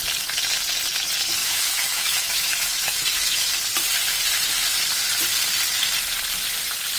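Chicken pieces sizzling in hot oil in a kadhai as more pieces are dropped in, a steady loud frying hiss with a few faint clicks. The sound cuts out for an instant near the end.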